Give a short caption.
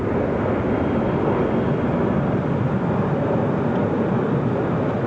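Jet engines of a Boeing 747-400 at takeoff power, its four Rolls-Royce RB211 turbofans giving a loud, steady rushing roar as it accelerates down the runway and lifts off.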